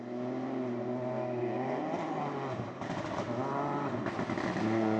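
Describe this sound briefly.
Rally cars at full throttle on a gravel stage, one after another: each engine revs high, drops in pitch at lifts and gear changes, and rises again as the car passes close by.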